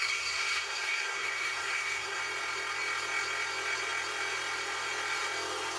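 Cordless DeWalt jigsaw cutting through 6061 aluminium plate, the motor and reciprocating blade running steadily with a high-pitched whine.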